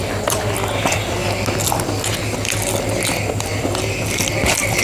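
A person chewing a mouthful of rice and side dishes close to the microphone, with scattered wet mouth clicks and smacks.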